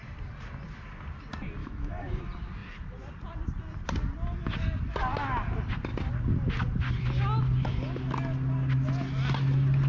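Tennis rally: racket strings striking the ball several times, sharp pops a second or more apart, mostly in the second half, with faint voices. About six seconds in, a steady low hum comes in and holds.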